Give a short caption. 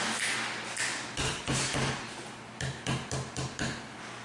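A series of irregular sharp knocks or taps, about a dozen in quick succession, some close together in pairs.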